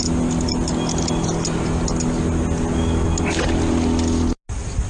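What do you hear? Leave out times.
Electric trolling motor humming steadily, with light metallic clicks and jingles of a spinnerbait and hooks being handled.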